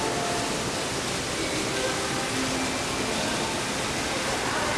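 Indoor mall fountain: a steady rush of falling water.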